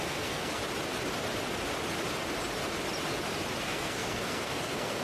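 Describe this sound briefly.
Rocky mountain stream cascading over boulders and small falls: a steady, even rush of water.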